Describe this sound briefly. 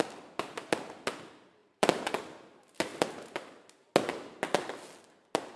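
Fireworks display: a rapid string of sharp bangs and crackles, with whistling shells that fall in pitch several times.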